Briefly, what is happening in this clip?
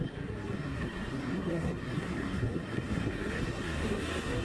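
Steady rumble of a moving vehicle, engine and road noise with some wind on the microphone.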